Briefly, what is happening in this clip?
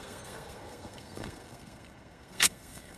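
Soft movement and clothing sounds as a woman in a fleece robe leans over and embraces a seated man.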